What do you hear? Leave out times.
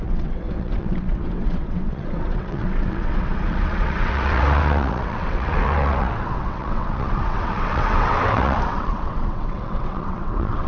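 Steady wind rumble and road noise on the microphone of a camera carried by a cyclist riding a climb.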